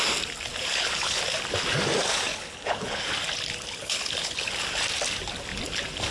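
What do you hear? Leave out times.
African elephants wading in a waterhole: water sloshing, with irregular splashes throughout.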